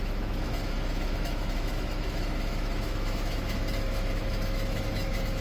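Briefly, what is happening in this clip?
John Deere 4255 tractor's six-cylinder diesel running steadily under load while pulling a PTO-driven John Deere 435 round baler that is picking up hay, heard from inside the cab.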